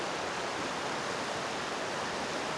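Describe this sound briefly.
Steady rushing of a mountain stream tumbling over rocks.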